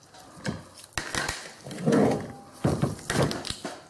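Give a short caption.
Handling noises from a heavy steel collet chuck and a hex key on a plastic tray.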